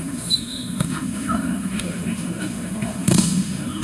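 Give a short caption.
Football being kicked during play, giving a few sharp thuds.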